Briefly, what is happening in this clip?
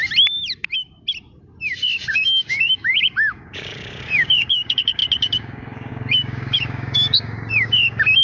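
Oriental magpie-robin (white-breasted kacer) singing loudly in fast, varied phrases of rising and falling whistles, rapid trills and harsh notes, with short pauses between them, over a low steady rumble.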